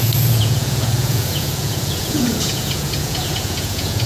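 Outdoor ambience: a low steady hum with a few faint, scattered bird chirps.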